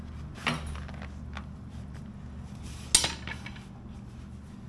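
Steel front sprocket clinking against the motorcycle's output shaft and surrounding metal as it is wiggled into place by hand. There are two sharp metallic clinks, the first a little under a second in and the louder one a little past the middle, with lighter ticks between, over a steady low hum.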